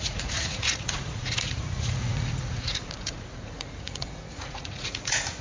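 Cats crunching dry kibble: an irregular run of short, sharp crunches, the loudest two coming near the end.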